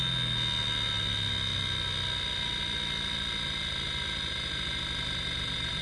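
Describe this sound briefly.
Seagate ST3491A 427MB hard drive running under a seek benchmark: the spindle whines steadily while the heads seek rapidly in a low chatter. The chatter falls in pitch as the seeks lengthen, turns rougher and more even for random seeks.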